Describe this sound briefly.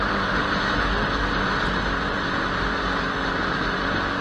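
Motorcycle engine running at low road speed.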